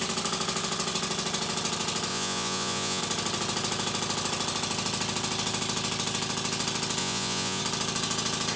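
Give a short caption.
Small single-cylinder Stuart S50 model steam engine running at full speed on compressed air: a fast, steady mechanical run of exhaust beats and moving parts.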